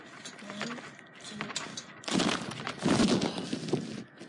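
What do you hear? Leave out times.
Irregular scrapes, rustles and knocks, like a phone being handled with things rubbing against its microphone.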